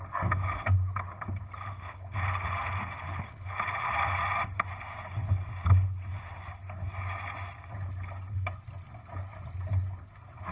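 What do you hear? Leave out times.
Water rushing and slapping along the hull of a Lightning sailboat under sail, swelling and fading as the boat moves through the waves, with a low rumble and irregular thumps from the bow meeting the water.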